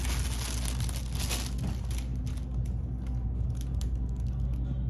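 Clear cellophane treat bag crinkling as it is handled, an irregular crackle that is busiest in the first two seconds and then thins out.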